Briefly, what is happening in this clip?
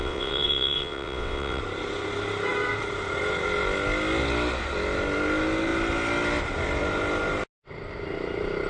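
Motorcycle engine running in city traffic.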